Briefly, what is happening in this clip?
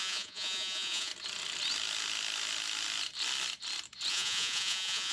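A ratchet spinning out the thermostat housing bolts on the underside of a Subaru EJ22 engine.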